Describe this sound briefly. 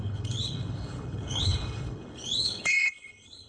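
Shikra calling.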